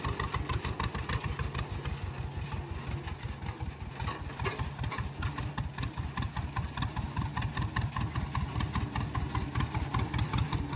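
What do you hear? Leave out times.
1929 John Deere GP's two-cylinder four-stroke side-valve engine, burning kerosene, running with a steady train of evenly spaced exhaust beats as the tractor drives.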